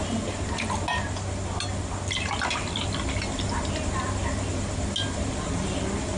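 Tea poured from a glass pitcher into a drinking glass, a short trickle and patter of liquid, with a few light clicks and knocks of chopsticks and glass being handled and set down on the table.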